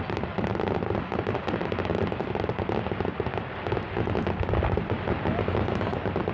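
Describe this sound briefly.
Aerial fireworks bursting.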